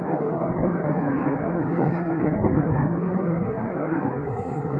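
Jet engines of a four-engine Boeing 747 airliner passing overhead: a deep, steady, even engine noise with no distinct tones.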